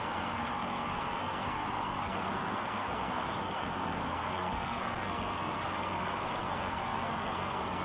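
Racing kart's engine running flat out, loud and steady with no break, heard from a camera mounted on the kart.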